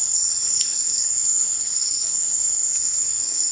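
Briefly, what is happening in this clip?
Steady high-pitched chorus of insects, one continuous high trill with a slightly lower trill pulsing over it.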